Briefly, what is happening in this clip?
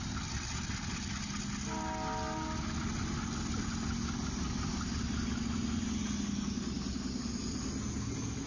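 Two diesel locomotives hauling a freight train rolling slowly past at close range, engines running with a steady heavy rumble and wheels on the rails.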